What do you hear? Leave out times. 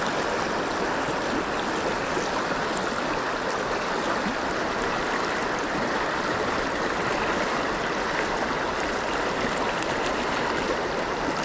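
Steady rush of river water.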